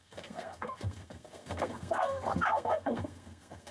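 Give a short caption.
Chickens pecking feed from a trough, a rapid scatter of small clicks.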